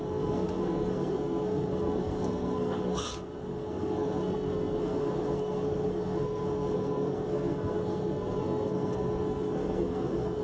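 Steady cabin drone inside a Boeing 737-800 taxiing with its CFM56-7B engines at idle, with a constant hum running through it. A brief hiss cuts in about three seconds in.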